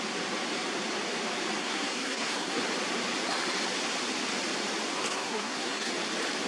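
Steady, even hiss of background noise with a few faint ticks in the second half.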